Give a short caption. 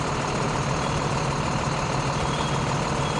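Steady low hum of an idling engine with an even hiss over it.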